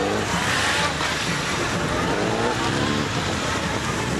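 Engines of several police motorcycles revving up and down and overlapping, the pitch rising and falling repeatedly as the bikes weave through tight turns around cones.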